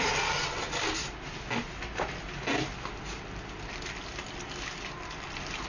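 Clear plastic packaging crinkling and rustling in hand as a small wrapped part is handled, with several loud sharp crackles in the first half and softer rustling near the end.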